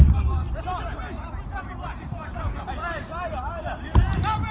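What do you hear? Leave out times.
Football players' distant shouts and calls across the pitch, with a few sharp thuds of the ball being kicked scattered through.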